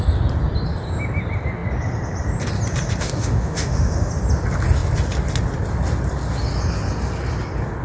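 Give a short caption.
Wind noise on the microphone.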